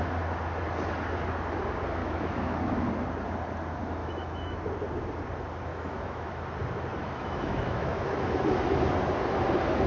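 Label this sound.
road traffic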